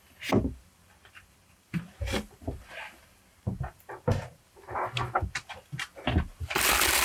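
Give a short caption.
White plastic sink being worked loose and lifted out of its cutout in a plywood countertop: a few single knocks.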